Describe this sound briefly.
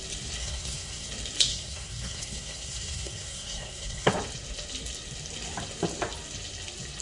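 Sliced onions with whole cinnamon, cardamom and cloves frying in oil in a stainless steel pot.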